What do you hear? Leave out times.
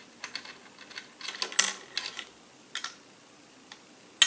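Irregular small metal clicks and taps as the presser foot and its thumbscrew are unscrewed and lifted off a Singer 401 sewing machine and set down on its bed.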